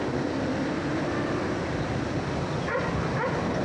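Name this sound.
train, dog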